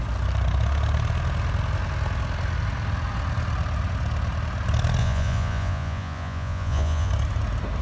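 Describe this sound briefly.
Ford farm tractor's diesel engine running steadily under load as it pushes through dry brush and tall grass.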